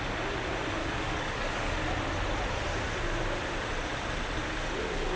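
Steady ambient noise: a low rumble with a hiss over it and no distinct events.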